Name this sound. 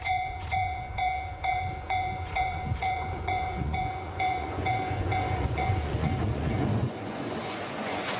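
freight train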